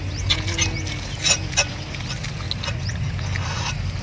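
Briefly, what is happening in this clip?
Large knife blade scraping scales off a whole fish on a cutting board: faint, irregular scraping strokes.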